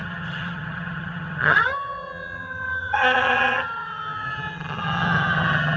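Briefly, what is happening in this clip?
A fire engine's engine runs steadily.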